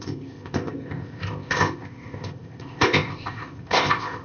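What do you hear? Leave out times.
Metal kitchen tongs clinking and scraping against a plate as food is lifted onto it: a series of separate clinks.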